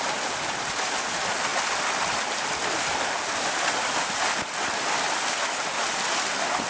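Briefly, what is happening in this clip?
Steady rushing hiss, like surf, from the steaming, churning mud pool of Yellowstone's Mud Volcano.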